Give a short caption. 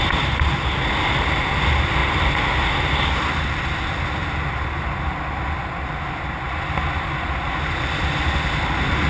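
Steady rush of air over a North Wing Freedom 170 hang glider and its camera in flight.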